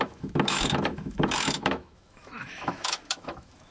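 Hand ratchet with a socket clicking as it undoes a fuel tank mounting bolt on a van. It comes in several quick bursts of ratcheting over the first two seconds, then a few softer clicks.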